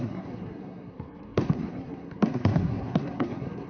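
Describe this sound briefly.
Aerial firework shells bursting in a steady barrage close to the launch site.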